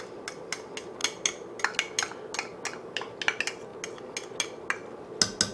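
Metal spoon clinking and scraping against a small ceramic ramekin while scooping out minced garlic, a run of sharp light clicks a few per second. Near the end come quicker, louder taps as the spoon knocks garlic off against the pot.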